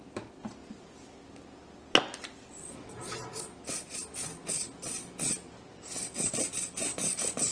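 A single sharp click about one and a half seconds in, then a plastic squeeze bottle of yellow mustard squirting and spluttering in a quick run of short, hissy bursts as it is squeezed over a burger, faster and denser near the end before stopping.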